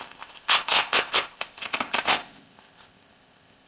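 Bubble wrap being pulled open and handled, giving a quick run of sharp crinkling crackles from just under a second in to about two and a half seconds, then quieter rustling.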